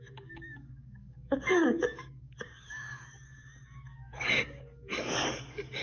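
Two people laughing in a few short, breathy bursts, one with a voiced squeal about one and a half seconds in.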